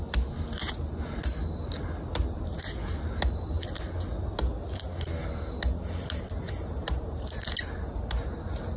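Tip of the OdenWolf W3's 440C steel fixed blade being driven and pried into a wooden stick. Irregular sharp clicks and cracks come from the wood fibres as the point digs in.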